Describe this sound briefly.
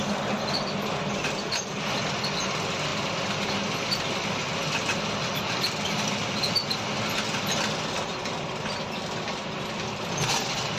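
Steady engine drone and road noise of a truck cruising down the highway, heard from inside its cab, with a constant rattle.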